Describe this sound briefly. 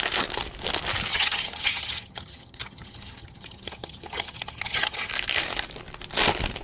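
Foil wrappers of 2017-18 Panini NBA Hoops trading-card packs being torn open and crumpled by hand: an irregular crinkling that comes and goes in bursts, with a few sharper tearing snaps.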